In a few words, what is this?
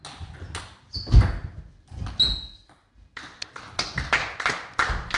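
table tennis ball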